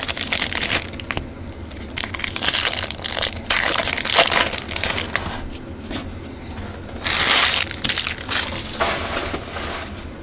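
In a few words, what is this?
foil wrapper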